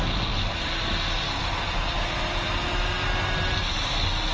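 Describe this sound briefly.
Aprilia RS 50's two-stroke AM6 engine, fitted with an 86 cc aluminium top end, running at a steady cruising speed, with wind on the microphone. A steady hum rides along with it, which the rider puts down to a slightly slack drive chain.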